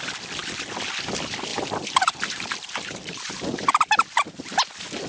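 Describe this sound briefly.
Someone wading through flooded standing corn: dry stalks and leaves rustle and scrape, with water sloshing underfoot.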